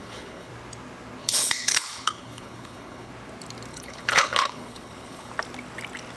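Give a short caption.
Cola from a can being readied and poured over ice into a clear cup.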